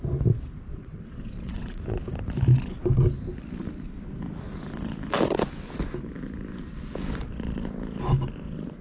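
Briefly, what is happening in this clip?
Black-and-white stray cat purring steadily while being stroked.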